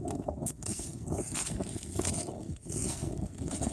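Footsteps crunching through dry fallen leaves at a walking pace, with continuous rustling and crackling between steps.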